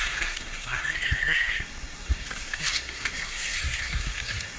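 Water splashing and dripping as a golden dorado, thrashing at the surface, is grabbed by hand beside a boat and lifted out of the river, with scattered small splashes and low rumbles.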